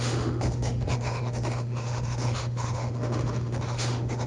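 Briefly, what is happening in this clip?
Wooden pencil writing on notebook paper: faint, quick scratching strokes over a steady low hum.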